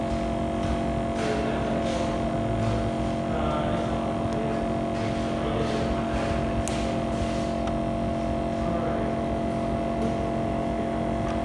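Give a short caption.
Steady electrical hum of running repair-bench equipment.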